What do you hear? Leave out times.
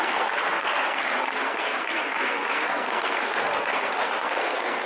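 Din of a busy table tennis hall: a dense, steady clatter of many table tennis balls clicking off tables and paddles across several matches, over a murmur of voices.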